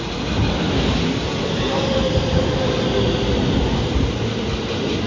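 JR West 223 series electric train running into the station alongside the platform: a steady rumble of wheels on the rails, growing louder about half a second in, with a faint steady hum above it.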